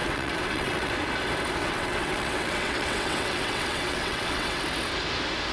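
Passenger train running past on the rails, a steady rolling rumble that slowly fades. Two brief low thumps near the end.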